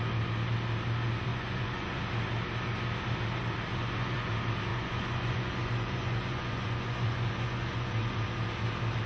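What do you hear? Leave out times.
The flathead-six inboard engine of a 1939 Gar Wood runabout running at cruising speed, a steady low drone whose pitch shifts slightly now and then, over the rush of the hull through the water.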